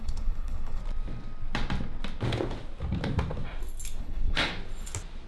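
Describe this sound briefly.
A run of irregular clicks and knocks from things being handled.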